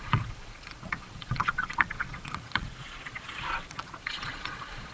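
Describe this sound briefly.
Kayak paddling: the paddle blades splashing and dripping in the water, with irregular sharp knocks and clicks against the kayak.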